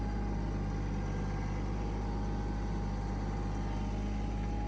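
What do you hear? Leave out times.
Kioti compact tractor's diesel engine running steadily while pulling a plow through sod.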